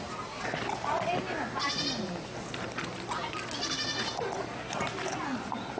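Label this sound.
goat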